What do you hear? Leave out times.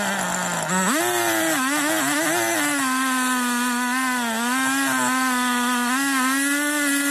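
Husqvarna two-stroke chainsaw cutting down into a log section, running at high revs with its pitch dipping and recovering as the chain bites into the wood.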